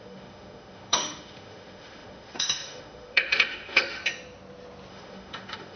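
Steel socket, extension bar and wrench clinking against the strut-to-steering-knuckle bolts as they are fitted on for tightening. The sharp ringing clinks come singly at first, then several together about three to four seconds in, followed by a few fainter taps.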